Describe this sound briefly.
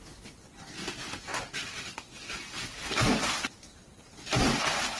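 Leafy forest undergrowth rustling and crackling as it is handled and pushed through.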